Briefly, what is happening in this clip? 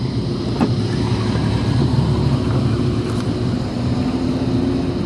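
Drink vending machine's steady motor hum.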